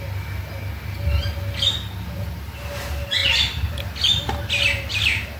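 Birds chirping in short bursts, most of them in the second half, over a low steady hum.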